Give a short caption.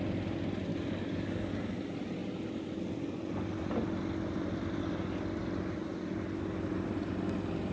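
Steady engine drone at idle with an even low hum, from the fish-stocking truck's engine. It does not change in pitch or level.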